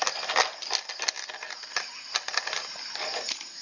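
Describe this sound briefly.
Cut steel nail pieces clattering and clicking against a plastic box.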